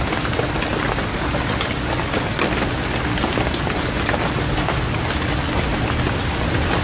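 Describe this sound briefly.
Steady rain falling, with single drops ticking sharply close by.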